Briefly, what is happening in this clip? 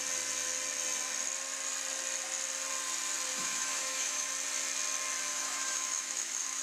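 Handheld angle grinder running steadily at constant speed with a high whine, its disc grinding down a cow's hoof claws during hoof trimming.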